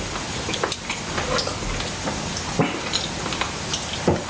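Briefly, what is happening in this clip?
Close-miked eating sounds: a metal spoon and fork clicking and scraping on ceramic plates as noodles and rice are mixed and scooped, with chewing and mouth noises throughout.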